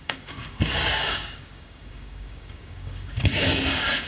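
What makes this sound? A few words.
embroidery thread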